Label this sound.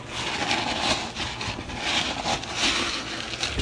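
oats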